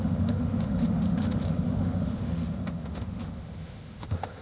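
The car's cabin heater blower fan running with the ignition on, a low steady whir that winds down and fades out about three and a half seconds in as it is turned down to low, with a few light clicks from the climate-control buttons.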